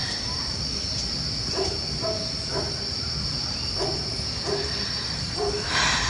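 A faint, steady, high-pitched chorus of night insects, with scattered faint short low sounds. A brief louder noise comes near the end.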